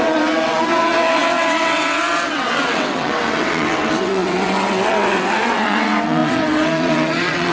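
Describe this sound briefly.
Several autocross race cars running together on a dirt track, their engines revving up and down with overlapping rising and falling pitches.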